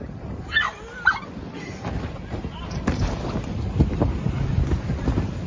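Rumbling, buffeting noise on a phone microphone that is being jostled about, with a brief shout or squeal from voices about half a second in.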